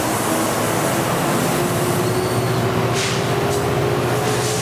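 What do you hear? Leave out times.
New Jersey Transit double-deck passenger cars rolling past on a curve, with a steady rumble and wheels squealing against the rail in a slowly rising tone. A few sharp clicks come from the wheels over the track.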